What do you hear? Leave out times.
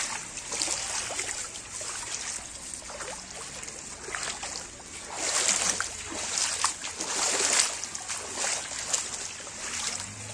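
Someone wading through floodwater.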